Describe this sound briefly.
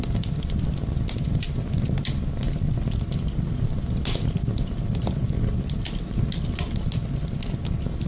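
Wood fire crackling in a fireplace: irregular sharp pops and snaps over the steady low noise of the flames.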